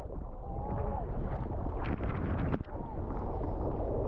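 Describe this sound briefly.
Ocean surf breaking and washing toward the shore.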